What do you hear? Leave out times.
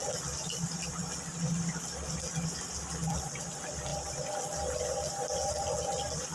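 Okra curry simmering in a wok on a gas stove: a steady bubbling hiss.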